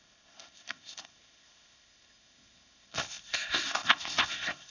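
Paper page of a picture book being turned: a few faint ticks, then from about three seconds in two seconds of rustling and crackling as the page is flipped over.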